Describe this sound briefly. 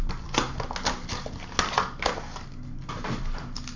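Wrappers of 2019-20 Upper Deck SP Authentic hockey card packs crinkling and tearing as the packs are handled and ripped open, a run of short crackles.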